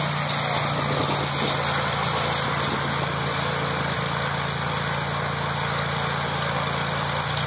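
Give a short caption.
Small single-engine propeller airplane running steadily as it moves along a grass airstrip.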